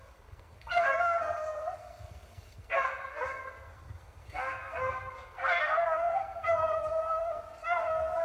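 Beagles baying in the distance: about six long, drawn-out bays, coming every second or two, as the hounds run a snowshoe hare's scent trail.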